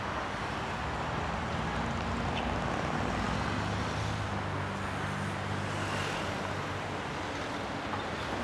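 Street traffic noise: a steady hum of passing road vehicles, with a low engine drone from buses and cars.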